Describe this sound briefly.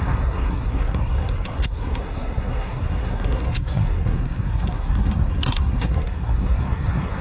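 Steady wind rushing over the microphone of a moving bicycle.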